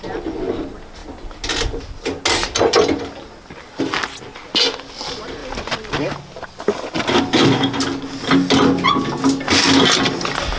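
Indistinct talk between workers, with scattered sharp metallic clinks and knocks as rolls of barbed wire are lifted and set onto a wire dispenser's steel spindles.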